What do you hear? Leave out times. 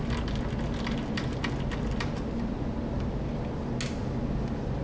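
Scattered small clicks and ticks of a screwdriver turning and handling laptop motherboard mounting screws, with a few sharper clicks.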